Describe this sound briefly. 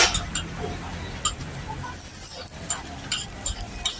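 Thin metal pick tapping and clicking against a metal wheel-cake (imagawayaki) griddle and cakes as the cakes are worked.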